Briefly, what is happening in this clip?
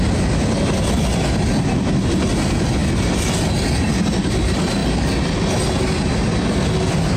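Freight train of covered hoppers and tank cars rolling past close by, its steel wheels running on the rails in a steady, loud rumble.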